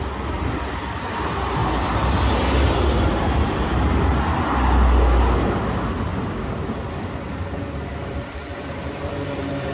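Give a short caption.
City street traffic: cars passing on the road.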